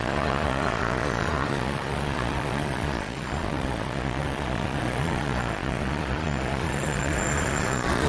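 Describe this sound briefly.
City road traffic: a steady hum of cars moving slowly.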